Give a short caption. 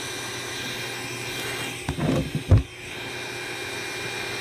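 Electric heat gun blowing steadily with a constant fan whine as it shrinks heat-shrink wrap onto a lithium battery pack.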